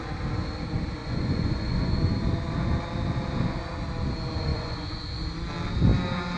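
Tarot 680 Pro hexacopter's six electric motors and propellers whirring as it hovers low, their pitch shifting a little near the end, over an uneven low rumble of wind on the microphone.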